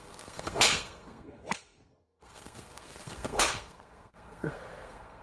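Two golf driver swings, each a rising swish that ends in the sharp crack of the driver head striking the ball. The swings are about three seconds apart, with a brief dropout between them. The club is a PXG Black Ops Tour driver head.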